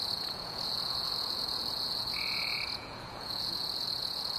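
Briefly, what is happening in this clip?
Frog chorus: a steady high-pitched trill throughout.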